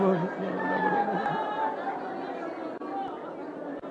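A man's voice holding a long sung note that ends about half a second in, followed by quieter, overlapping voices in a large hall.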